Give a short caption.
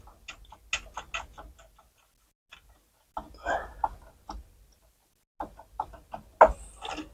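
Plastic parts inside an opened CD changer's mechanism being handled and worked by hand: scattered clicks and light rattles.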